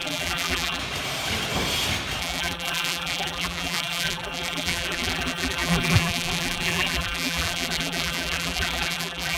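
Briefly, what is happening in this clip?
The air-over-hydraulic motor of an air-powered drum dumper running steadily with a hiss as the unit is worked.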